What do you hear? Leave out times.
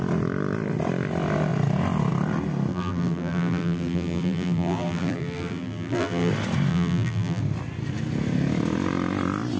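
Motocross dirt bikes racing on a dirt track, their engines revving up and down continuously as the riders throttle through the course.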